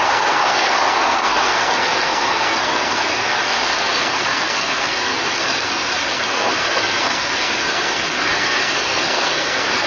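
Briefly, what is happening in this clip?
Coal train's hopper cars rolling past: a steady rumble and clatter of steel wheels on the rail.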